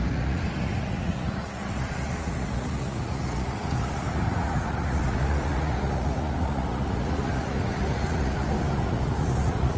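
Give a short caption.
Road traffic passing close by.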